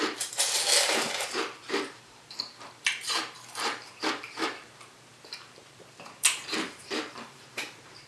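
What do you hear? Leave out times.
Plastic spoon scraping and digging into frozen dessert in a paper cup, in spells of quick scraping with sparser clicks between.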